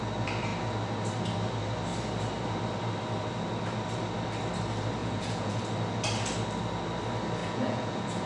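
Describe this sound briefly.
Occasional short clinks of cutlery against dishes during a meal, over a steady hum in the room.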